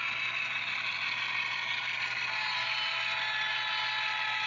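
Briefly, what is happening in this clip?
Model train running past on the layout.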